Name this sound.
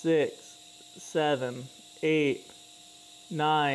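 counting voice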